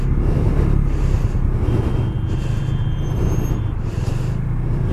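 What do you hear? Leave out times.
Motorcycle engine running steadily at low road speed.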